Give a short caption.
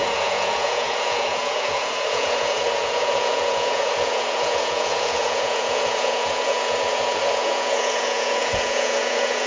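Oster hand blender running continuously at one steady pitch, its blade puréeing roasted tomatoes, onion, garlic and habanero in a plastic beaker into a coarse salsa.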